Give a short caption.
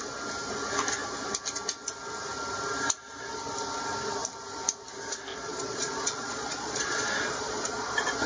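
Small clicks and taps of a screwdriver working the terminal screws of ceramic connector blocks, with the wires and blocks being handled, over a steady background hum.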